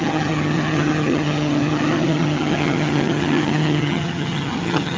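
Motorcycle engine running at steady revs as the bike is pushed through a flooded river, over the hiss of rushing water. The engine note wavers and drops lower near the end.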